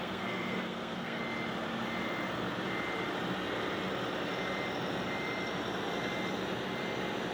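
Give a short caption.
RC model construction trucks running with their diesel-engine sound modules, a steady mechanical rumble.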